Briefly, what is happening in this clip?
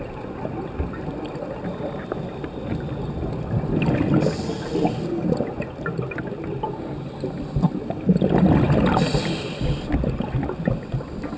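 Scuba diver breathing through a regulator underwater.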